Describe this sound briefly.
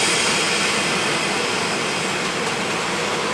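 EP07 electric locomotive running steadily at a platform as it prepares to pull away, its cooling blowers and machinery making a continuous hum.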